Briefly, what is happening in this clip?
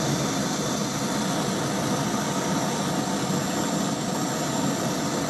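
Handheld canister gas torch burning with a steady hissing flame while brazing a refrigerant charging valve onto a refrigerator compressor's tube.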